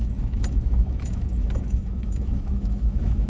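A car driving slowly over a rough dirt road, heard from inside the cabin: a steady low engine and road rumble with scattered small clicks and rattles from the bumpy surface.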